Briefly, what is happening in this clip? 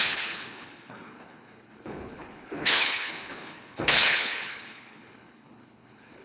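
Longsword and Highland basket-hilted broadsword blades clashing in sparring.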